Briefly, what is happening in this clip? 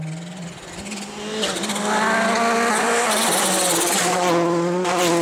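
Rally car engines at high revs: the note climbs through the gears, dropping sharply at each upshift.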